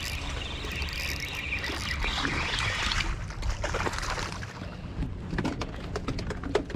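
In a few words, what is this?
fishing reel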